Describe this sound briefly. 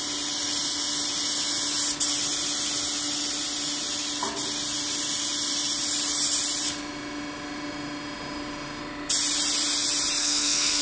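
DeVilbiss GTi Pro spray gun hissing as it sprays air and 2-pack base coat.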